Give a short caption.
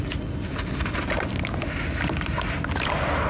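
Charcoal sand cement blocks crumbled by hand over a bucket of water: gritty crunching with sand and grit falling and splashing into the water, and a few sharp snaps.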